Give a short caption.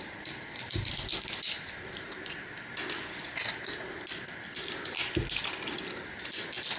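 Small plastic and metal parts of an optical drive's pickup assembly being pried and pulled apart by hand, a scatter of light, irregular clicks and ticks.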